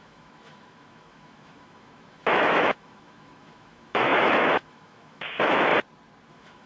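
Three abrupt bursts of FM radio static, each about half a second, from an Icom IC-746PRO receiver tuned to the International Space Station's amateur-radio downlink. Between the bursts a low hiss with a faint steady tone.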